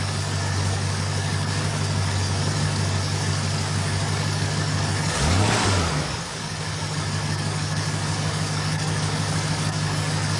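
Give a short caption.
1971 Ford F100's 302 V8 with its two-barrel carburetor idling steadily, the throttle blipped several times so the revs rise and fall quickly.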